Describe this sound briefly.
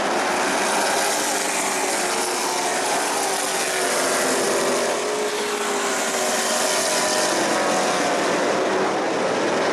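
A field of stock cars racing on an asphalt short-track oval.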